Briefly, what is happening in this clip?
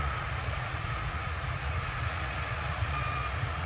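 Heavy diesel earthmoving machinery running steadily under load.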